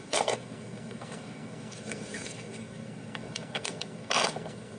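Clicks and light knocks of a plastic RC helicopter blade balancer and rotor blade being handled and fitted together, with a brief soft rub about halfway and the loudest knock a little after four seconds.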